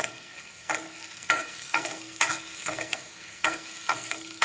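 A spoon stirring and scraping onions, brinjal and tomatoes as they fry in oil in a stainless steel pan. There are about two sharp scrapes a second over a steady sizzle.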